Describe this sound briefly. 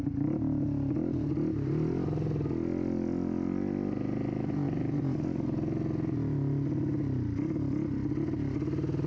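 Honda Win trail motorcycle fitted with a Yamaha Jupiter four-stroke engine, running as it is ridden off-road, its pitch rising and falling with the throttle.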